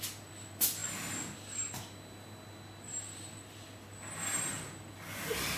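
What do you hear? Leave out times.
Automated hot-dog robot arm working inside its glass case: a steady machine hum with a few sharp clicks and several short swells of hiss as the arm and gripper move.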